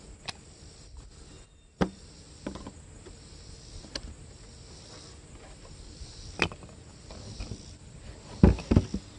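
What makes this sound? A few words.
hand tools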